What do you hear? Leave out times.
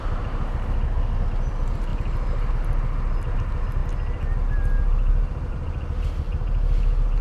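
Motor scooter engine idling while the scooter stands nearly still, with road traffic around it, heard through a helmet-mounted microphone.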